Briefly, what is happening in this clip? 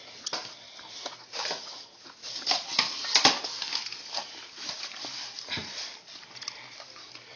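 Basenjis eating steak off plates on a tile floor: licking, chewing and the plates clinking and scraping against the tile in short irregular clicks.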